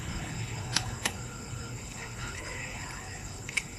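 Eggshell cracking and breaking by hand as a hen's egg is broken open: three sharp ticks, two close together about a second in and one near the end, with faint chirping in the background.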